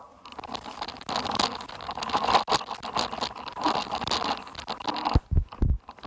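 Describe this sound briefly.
Irregular crunching and scraping on a rough, stony dirt track.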